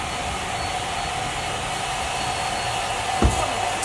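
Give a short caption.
Train running along the track.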